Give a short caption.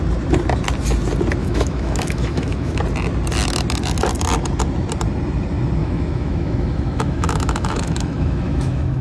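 A few sharp clicks and short scraping rustles from hands handling plastic parts in a car's engine bay, over a steady low rumble.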